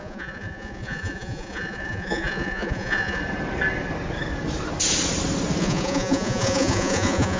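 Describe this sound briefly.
Amtrak GE Genesis diesel locomotive sounds its horn: one long blast.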